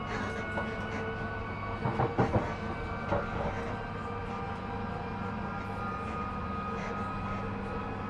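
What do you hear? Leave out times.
Class 458/5 electric multiple unit at speed, heard from inside the carriage: steady running rumble with a traction motor whine that slowly rises in pitch as the train gathers speed.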